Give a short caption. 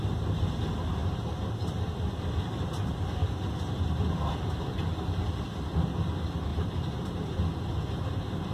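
Heavy diesel engines of a Cat 980M wheel loader and a waiting tipper truck running with a steady low rumble during loading.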